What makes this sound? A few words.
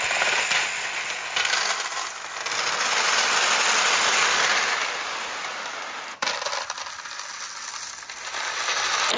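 marbles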